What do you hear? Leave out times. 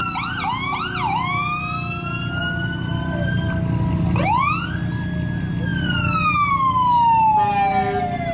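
Several fire truck sirens sounding at once.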